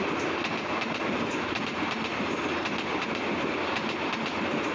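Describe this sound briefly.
Bangladesh Railway passenger coaches going past at speed without stopping, a steady rumble with the wheels clacking over the rail joints.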